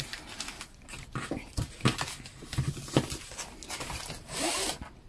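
Vinyl decal stickers handled and slid across a tabletop: faint scattered scrapes and light taps, with a longer rustle about four and a half seconds in.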